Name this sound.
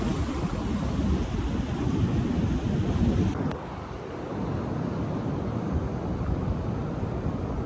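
ocean waves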